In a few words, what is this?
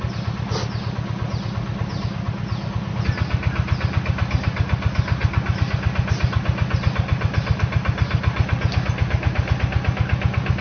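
engine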